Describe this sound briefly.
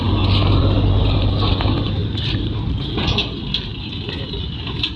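Low, steady hum of a large diesel truck engine running, under general street noise.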